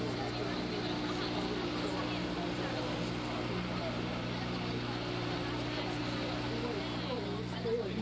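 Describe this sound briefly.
A steady low hum made of several held pitches, with indistinct voices over it.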